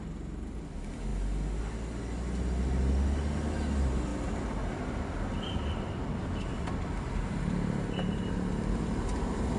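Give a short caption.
Toyota HiAce van heard from inside the cabin, its engine idling with a steady low hum. After a single sharp click.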